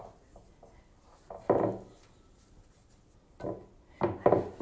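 Kitchen handling sounds: a few short rubbing and knocking sounds on a wooden surface, the loudest about two seconds in and a quick cluster near the end.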